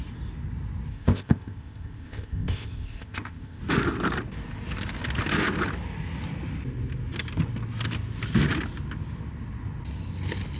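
Shopping being loaded into a car's trunk: paper bags rustling and several thuds as items are set down, over a steady low rumble.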